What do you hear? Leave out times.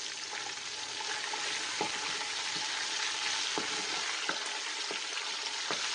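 Hot oil sizzling in a stainless steel stockpot as chunks of salted fish fry.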